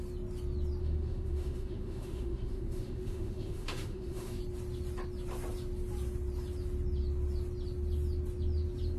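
Small birds chirping over and over in short, high, falling notes, over a steady low hum and a low rumble, with a couple of sharp clicks in the middle.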